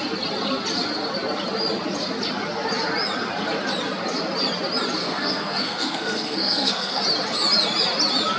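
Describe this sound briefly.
Morning bird chorus: many small birds chirping and twittering at once in quick, overlapping calls, over a steady background hum.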